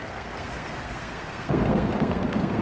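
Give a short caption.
Steady rain falling, with scattered drops ticking.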